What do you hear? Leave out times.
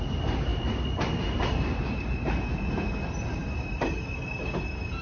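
New York City subway train running into an elevated station on steel rails: a steady rumble with a high, held wheel squeal, and wheels clicking over rail joints, the clicks coming further apart as the train slows.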